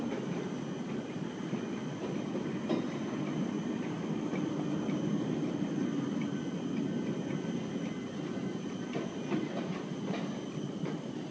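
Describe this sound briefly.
Steady low rumbling noise with irregular sharp clicks and faint steady high-pitched tones.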